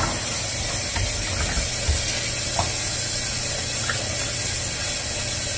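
Frigidaire dishwasher running early in a heavy wash cycle after being started: a steady low hum with the rush of water inside the tub, and a few faint ticks.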